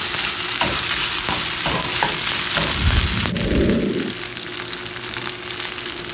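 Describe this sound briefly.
Rice sizzling as it fries in a nonstick pan, with a metal spoon scraping and clicking against the pan as it is stirred.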